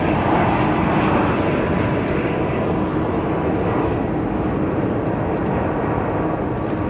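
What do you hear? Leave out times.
Twin jet engines of a Boeing 767-300ER airliner on landing approach: a steady jet noise with a faint hum of engine tones. It slowly fades and grows duller as the plane flies away.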